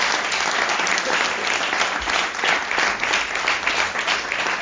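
Audience applauding: many people clapping.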